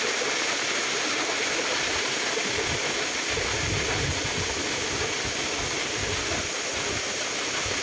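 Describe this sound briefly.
Steady rushing of a waterfall and the shallow stream below it, an even hiss of falling water with a few brief low rumbles on the microphone.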